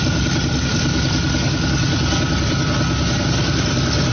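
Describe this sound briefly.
Ford SVT Lightning drag-racing pickup's V8 idling steadily at the starting line after its burnout, with a faint steady whine above the engine note.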